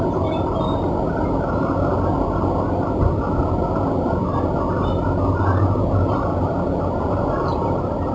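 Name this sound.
rumble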